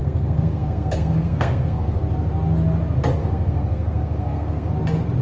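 A cooking utensil knocks against a metal wok four times while coconut-milk vegetable stew is stirred, over a steady low hum.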